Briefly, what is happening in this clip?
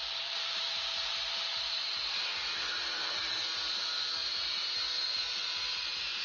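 Electric angle grinder with a used disc grinding into rusty steel car body panel, throwing sparks: a loud, steady grinding noise.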